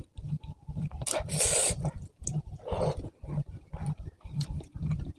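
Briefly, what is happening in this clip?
Close-miked chewing of rice and curry.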